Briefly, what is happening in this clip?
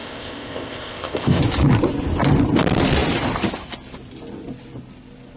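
Car collision heard from inside the car: steady road noise.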